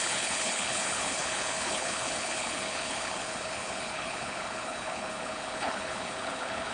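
Loud hiss of compressed air venting from a DM62 diesel locomotive, fading slowly, typical of the air brakes being released as the train pulls away. A thin steady tone runs beneath it, and a single sharp click comes about five and a half seconds in.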